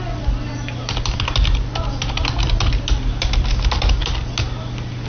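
Typing on a computer keyboard: a quick run of key clicks that starts about half a second in and goes on with brief pauses, over a faint steady low hum.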